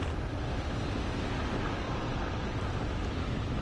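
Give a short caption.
Steady road noise of a vehicle on the move through traffic, with a deep, even rumble throughout.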